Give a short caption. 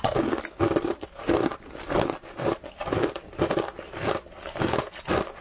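Shaved ice dusted with matcha powder being bitten and chewed close to a clip-on microphone.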